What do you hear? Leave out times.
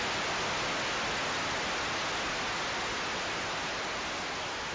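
Steady hiss of analog video static.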